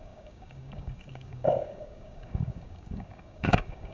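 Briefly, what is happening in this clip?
Muffled sound of shallow water moving around a submerged camera, with a few knocks and bumps on the camera housing.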